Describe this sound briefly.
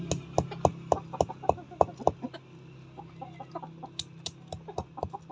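A flock of chickens pecking grain off hard ground: many quick, irregular taps of beaks, with soft clucking.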